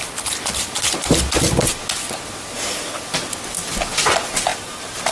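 Sticky slime full of tiny beads and Orbeez clicking and squelching as hands pull it from a plastic container and press it into a bowl: a run of irregular small clicks, thickest about half a second in, then scattered.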